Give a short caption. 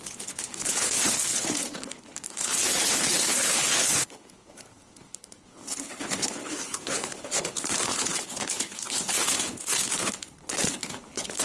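Plastic wrapping and snack bags crinkling as they are handled and pulled out of a felt Christmas stocking, in bursts with brief pauses.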